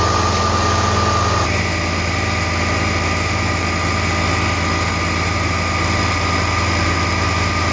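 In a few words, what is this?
laser screed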